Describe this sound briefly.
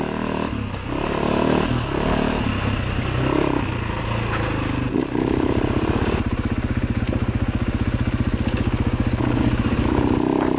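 Off-road motorcycle engine running under the rider on a rough trail.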